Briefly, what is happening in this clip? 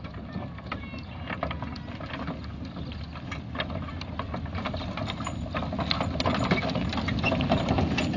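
Draught horses pulling a wooden cart over grass.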